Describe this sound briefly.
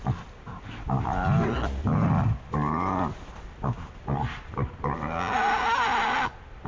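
Wild boar grunting and squealing in short irregular calls.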